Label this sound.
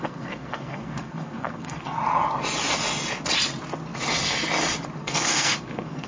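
slurping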